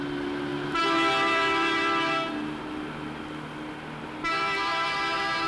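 Diesel locomotive horn sounding two long blasts, each about a second and a half, over the steady low drone of the Fell locomotive No. 10100's diesel engines as she pulls away on her first trial run.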